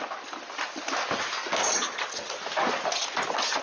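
Paper pages of thick document bundles being leafed through and turned, in short irregular rustles, the loudest a little under two seconds in.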